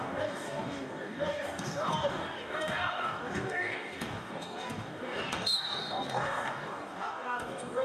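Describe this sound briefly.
Basketball dribbled on a hardwood gym floor, with spectators' voices and shouts ringing through a large gymnasium and a few short high squeaks.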